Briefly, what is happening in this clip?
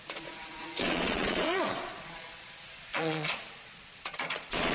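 Impact wrench hammering on the flywheel bolts of an Isuzu D-Max diesel engine, loosening them to take the flywheel off and reach the leaking rear crankshaft oil seal.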